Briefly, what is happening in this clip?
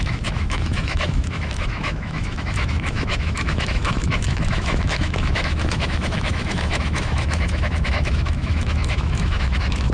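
Corgi panting steadily, heard very close from a camera on its collar, with scattered small clicks and knocks throughout.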